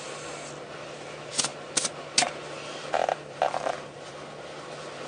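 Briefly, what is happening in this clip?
Small clicks and taps of hands working at a motorcycle wheel's tyre valve.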